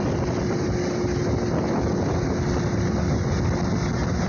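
Motorboat under way: a steady loud rush of wind on the microphone over the boat's engine and passing water, with a faint steady hum that fades out near the end.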